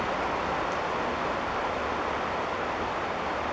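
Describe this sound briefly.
Heavy rain pouring down during a thunderstorm, a dense, even hiss that holds steady without a break.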